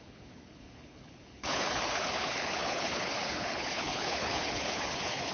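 A faint low hiss, then, about one and a half seconds in, a sudden switch to a loud, steady rush of lake waves breaking on a gravel beach, with wind mixed in.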